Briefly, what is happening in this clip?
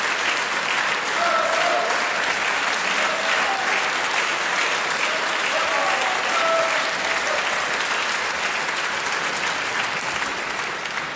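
Large theatre audience applauding steadily in a reverberant hall, welcoming the conductor and orchestra, with a few short calls from the crowd rising above the clapping.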